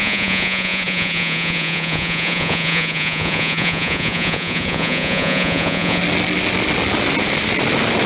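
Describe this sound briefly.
Onboard sound of a Yamaha R1 sport motorcycle engine on a wet track.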